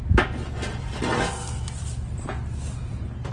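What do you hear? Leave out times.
A handful of short, sharp clicks and some rustling as test leads and connectors are handled and plugged into a handheld solar panel multimeter, over a steady low rumble.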